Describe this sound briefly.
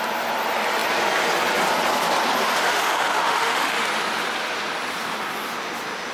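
A vehicle passing close by.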